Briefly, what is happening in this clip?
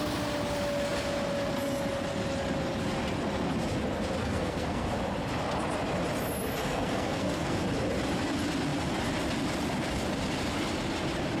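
Freight train passing a grade crossing.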